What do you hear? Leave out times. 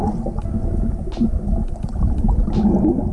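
Water gurgling and rumbling around a submerged camera's microphone, heard muffled and low, with bubbling.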